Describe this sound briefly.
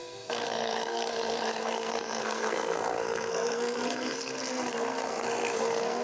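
Homemade 12-volt water pump, a 3D-printed impeller housing driven by an RS-775 DC motor, running with a steady whine over the rush and splash of the jet of water it throws out.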